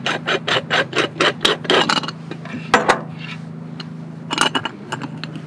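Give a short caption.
Making coffee with a Bialetti Moka Express aluminium stovetop pot: quick runs of light metal clinks as a spoon and the pot's parts are handled.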